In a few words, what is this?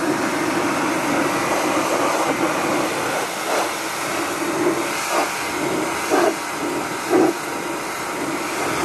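pressure washer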